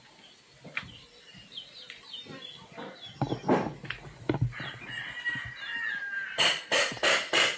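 A rooster crowing in a rural yard, followed by a quick run of about five sharp knocks near the end.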